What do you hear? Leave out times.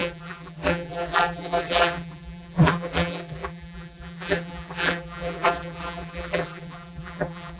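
Chef's knife slicing an onion on a plastic cutting board.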